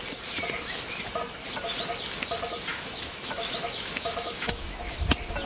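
Hens clucking in a run of short repeated notes, with small birds chirping now and then.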